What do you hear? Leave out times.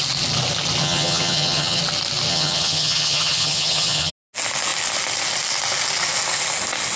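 Seasoned barracuda pieces sizzling steadily as they fry in hot oil in an aluminium frying pan over a charcoal fire.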